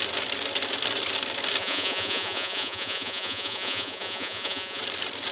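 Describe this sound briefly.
Hail hitting a window pane.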